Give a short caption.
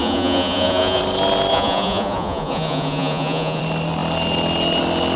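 Ford Escort rally car's engine heard from inside the cabin, pulling hard and climbing in pitch.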